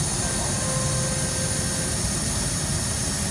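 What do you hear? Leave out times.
Steady rush of air from a hot-air PCB rework machine's blower heating a QFP chip under the vacuum nozzle.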